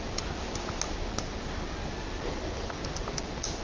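Plastic keys of a TI-73 Explorer graphing calculator being pressed in an irregular run of about nine soft clicks as an arithmetic expression is keyed in and entered, over a steady low background hum.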